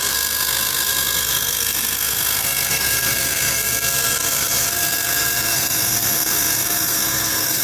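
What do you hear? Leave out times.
Small circulation pump running steadily, pushing water and air bubbles through a tank: a steady whine of many tones.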